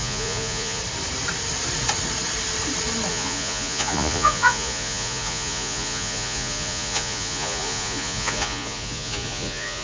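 A steady hiss, with a few light clicks and taps around the middle and again near the end.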